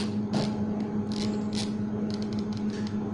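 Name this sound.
micropipette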